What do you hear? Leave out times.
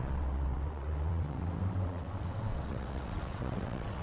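Wind rumble on the microphone and city traffic noise while riding an electric motorbike through an intersection, with cars running close by.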